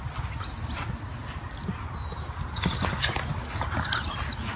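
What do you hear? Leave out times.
Deerhound puppies playing: scattered scuffles and clicks, with a few short high cries.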